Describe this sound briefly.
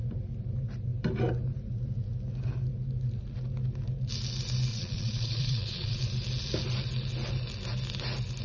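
An egg-and-cheese tortilla wrap sizzling in a hot nonstick frying pan.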